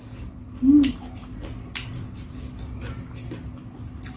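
Eating sounds close to the microphone: a short hummed "mm" about a second in, then a few soft scattered clicks and wet mouth noises as fried snacks dipped in peanut sauce are eaten.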